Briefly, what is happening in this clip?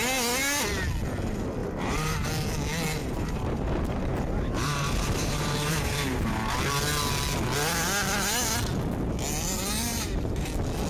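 Small two-stroke petrol engine of a large-scale FG RC buggy revving up and down over and over as it is driven hard, its pitch rising and falling with the throttle.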